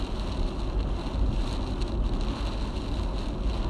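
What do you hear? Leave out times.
A car driving at expressway speed, a steady rumble of tyres and engine mixed with the noise of strong typhoon wind.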